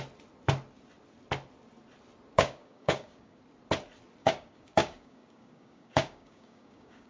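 A rubber mallet strikes a canvas panel covered in wet acrylic paint, smashing the paint outward. There are nine sharp blows at an uneven pace, roughly half a second to a second apart, with a longer gap before the last one.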